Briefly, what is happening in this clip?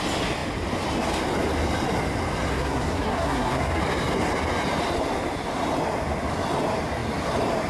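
Wagons of a long Pacific National intermodal freight train rolling past the platform close by: a steady, loud rumble of steel wheels on rail.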